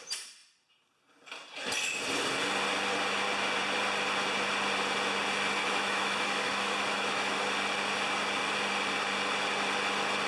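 Briggs & Stratton engine of a Poulan Pro push lawn mower starting up about one and a half seconds in, after a few short clicks, then running at a steady speed. The engine has just been tuned up with a new spark plug, fresh oil and a new air filter.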